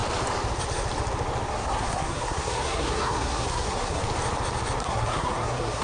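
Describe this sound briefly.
Motorcycle engine running steadily while riding, with a fast even low throb under a constant rush of wind and road noise.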